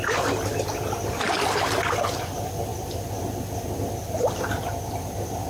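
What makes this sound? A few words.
water splash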